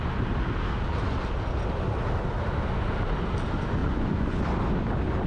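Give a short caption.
Honda XRM 125 motorcycle cruising at a steady speed, its engine mixed with a steady rush of wind and road noise on the rider's microphone.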